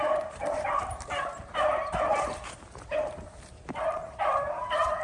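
Pack of beagles baying on a rabbit's trail: quick repeated, overlapping hound cries, about two to three a second, easing briefly about two and a half seconds in before picking up again. The steady chorus is the sign that the hounds are running the rabbit by scent.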